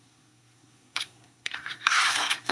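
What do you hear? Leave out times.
Pages of a hardcover picture book being turned and handled.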